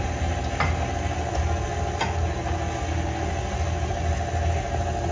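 KitchenAid Classic Plus stand mixer running steadily at low speed (setting 2), its beater churning cake batter in the stainless steel bowl. Two faint clicks come through, about a second and two seconds in.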